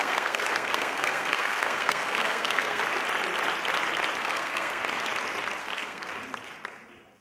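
Theatre audience applauding with dense, steady clapping that dies away near the end.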